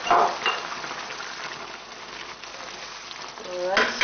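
Curry sauce simmering in a wok, a steady bubbling sizzle, with a short knock about a third of a second in. Near the end a wooden spatula clicks and scrapes against the wok, along with a brief voice sound.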